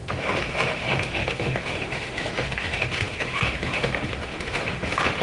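Wire whisk beating a thick cookie dough in a glass bowl. It starts about half a second in: a steady wet scraping, with many light clicks of the wires against the glass.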